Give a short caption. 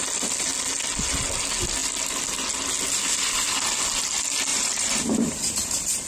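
Corn fritter batter frying in hot oil.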